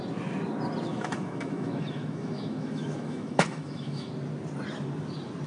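Steady outdoor background noise, with one sharp knock a little past the middle, as someone handles things right by the phone on the wall.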